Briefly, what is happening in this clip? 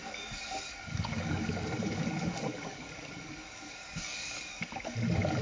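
Scuba breathing heard underwater.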